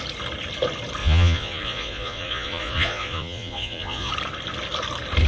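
Small mountain spring trickling steadily from a mossy bank, the water falling into cupped hands. Two soft low thumps come about a second in and near the end.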